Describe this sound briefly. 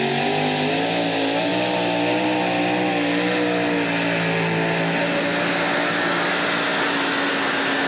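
Multi-engine super modified pulling tractor running flat out on a pull, very loud.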